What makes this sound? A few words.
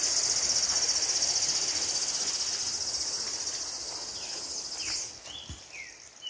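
insects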